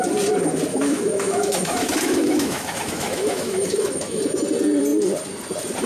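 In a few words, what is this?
pigeon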